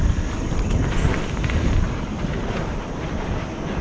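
Wind rumbling on the microphone while a mountain bike rolls along a dirt trail, with a few light clicks through it.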